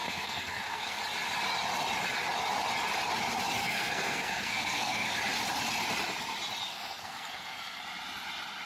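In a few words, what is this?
train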